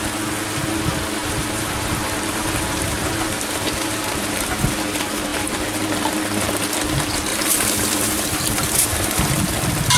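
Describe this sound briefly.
Boondi (tiny gram-flour batter drops) sizzling steadily as they fry in a wide iron kadai of hot oil, with a few sharp metal scrapes and taps of the long perforated ladle against the pan now and then.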